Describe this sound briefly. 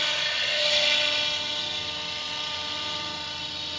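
Electric radio-controlled scale helicopter with T-Rex 700 DFC mechanics flying overhead.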